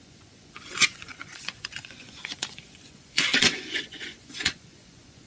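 Plastic CD jewel case being handled and opened: scattered light clicks and rustle, then a loud cluster of plastic clacks about three and a half seconds in and a single click about a second later.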